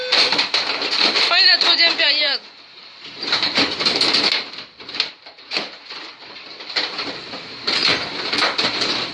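A voice making wavering, drawn-out excited calls in the first two and a half seconds, then the irregular clicking and clacking of a Carrom Super Stick dome hockey table in play: rods pushed and spun, plastic players striking the puck.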